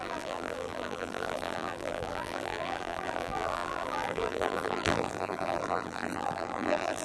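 Crowd of onlookers talking and calling out over one another, many voices at once, with one sharp knock about four and a half seconds in.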